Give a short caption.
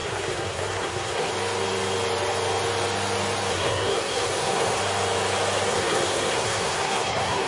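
Upright bagless vacuum cleaner running steadily as it is pushed over a rug: a continuous motor hum and rush of suction that swells and eases slightly with each stroke.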